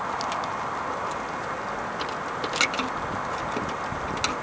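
A few small sharp plastic clicks as the tabs of a new Mercedes star trunk emblem are pressed into the trunk lid's plastic grommets. A steady background hiss runs under them.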